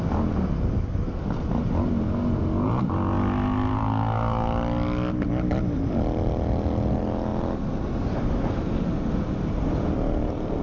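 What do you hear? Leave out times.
Motorcycles at highway speed: a KTM Duke 390's single-cylinder engine with wind rush, alongside a loud Suzuki Hayabusa inline-four.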